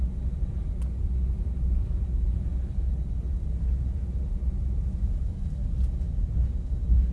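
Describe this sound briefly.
Airbus A319 cabin noise while taxiing: a steady low rumble of the engines at idle and the wheels rolling over the taxiway, with two faint ticks.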